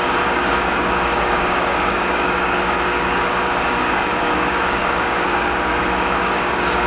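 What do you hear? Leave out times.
Steady machine hum over an even noise.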